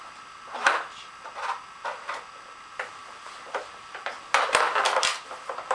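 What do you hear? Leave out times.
Plastic Dog Twister puzzle toy clicking and clattering as a dog noses and paws at its sliders. The knocks come irregularly.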